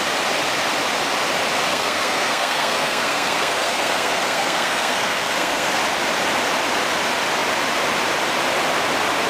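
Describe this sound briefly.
Mountain stream cascading over granite boulders in a series of small waterfalls: a loud, steady rush of water that does not change.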